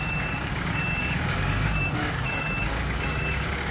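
Forklift reversing beeper sounding a steady series of short high beeps, a little over one a second, over the low running of a Komatsu FD25 diesel forklift's engine.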